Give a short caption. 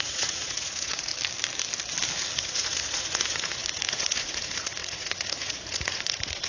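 Fried rice with bacon and egg sizzling in a hot pan, with many small pops and crackles.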